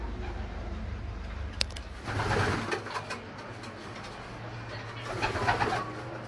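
Racing pigeons cooing, with two louder spells, one about two and a half seconds in and one near the end, over a steady low hum.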